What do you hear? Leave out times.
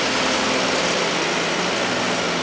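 Fendt 716 tractor towing a Kaweco silage trailer on a road.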